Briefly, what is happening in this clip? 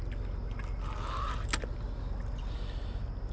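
Steady low rumble of ship engines on the river, with a few sharp clicks from a spinning reel and tackle as a catfish is reeled in.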